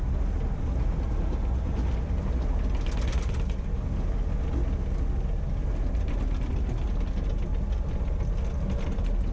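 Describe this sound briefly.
A rollback tow truck's engine idling with a steady low rumble.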